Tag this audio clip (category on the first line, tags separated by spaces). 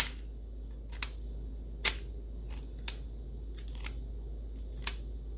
Sound effects > Objects / House appliances
scoop ice-cream-scooper foley Phone-recording